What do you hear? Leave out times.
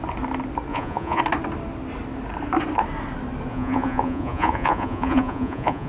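Irregular small metallic clicks and taps of a hand tool on the bolts of a motorcycle's front sprocket cover as they are loosened and removed.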